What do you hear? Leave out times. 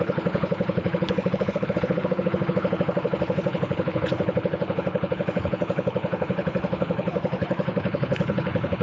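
Small fishing boat's engine running steadily under way, with a fast, even chugging.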